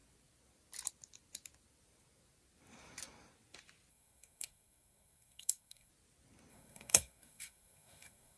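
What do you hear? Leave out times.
Plastic Lego bricks clicking and tapping as pieces are handled and pressed together: scattered sharp clicks.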